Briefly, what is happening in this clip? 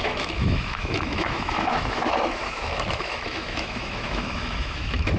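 Mountain bike descending a rough trail at speed: wind buffeting the microphone and tyres rolling over dirt and gravel, with the bike rattling and knocking over bumps.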